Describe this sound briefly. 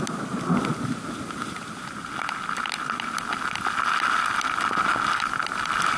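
Strong gusty wind buffeting the microphone.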